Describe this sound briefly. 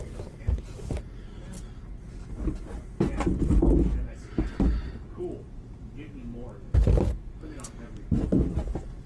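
Cardboard blaster boxes of trading cards being handled, shuffled and set down on a table.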